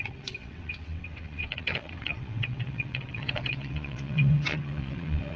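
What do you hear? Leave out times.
Car cabin noise while driving: a steady low engine and tyre rumble.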